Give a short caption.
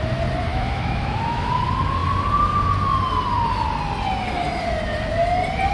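Emergency vehicle siren in a slow wail.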